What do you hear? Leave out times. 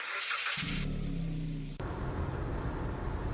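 A car engine running with a steady low hum.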